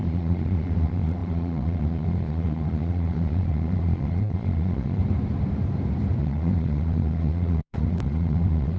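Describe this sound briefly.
Steady low rumble of an intercity coach travelling along the road, heard from inside the passenger cabin.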